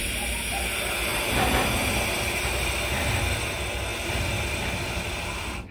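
Container wagons of a freight train rolling past close by: a steady rumbling hiss of wheels on rail that cuts off abruptly at the end.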